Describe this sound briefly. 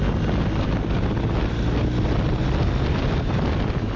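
BMW R1250 RT's boxer-twin engine running at speed on the move, buried under heavy wind noise on the microphone.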